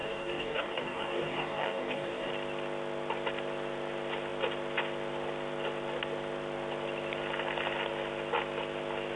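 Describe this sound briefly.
Steady electrical hum of several held tones from the stream's audio chain, with scattered faint clicks and ticks.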